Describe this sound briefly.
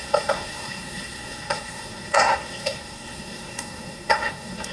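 A fork scraping and tapping fried onions and bacon out of a frying pan into a baking dish of sliced potatoes: a scatter of short scrapes and clicks.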